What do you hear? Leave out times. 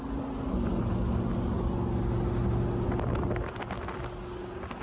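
Motorboat engine running, with wind buffeting the microphone.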